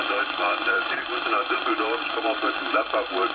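A distant station's voice received over a CB radio on upper sideband. It sounds thin and band-limited, with a steady hiss of band noise underneath.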